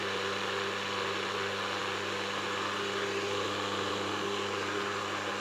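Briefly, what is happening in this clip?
Personal bullet-style blender motor running steadily without a break, blending soaked sea moss and water into a smooth gel.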